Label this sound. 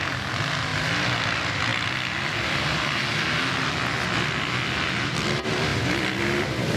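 dirt bike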